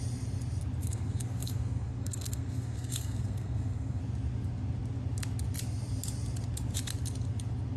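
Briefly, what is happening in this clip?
Flat steel key being turned back and forth in a small antique brass lever lock, giving irregular small metallic clicks and scrapes as the levers and bolt move, over a steady low hum.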